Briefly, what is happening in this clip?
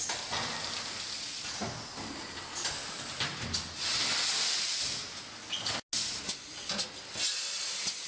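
VP105 vertical form-fill-seal packing machine with linear weigher running its bagging cycle: steady mechanical clatter and clunks, with two long bursts of compressed-air hiss from its pneumatic cylinders.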